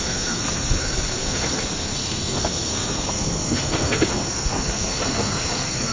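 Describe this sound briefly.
Rainforest insect chorus: a steady, high-pitched buzzing and trilling that never lets up. Short calls come and go over it, and there are a few sharp knocks.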